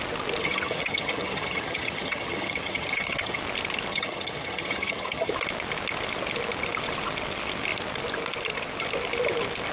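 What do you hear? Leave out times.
Underwater water noise picked up by a submerged camera, with many scattered sharp clicks and crackles and occasional short low pulses.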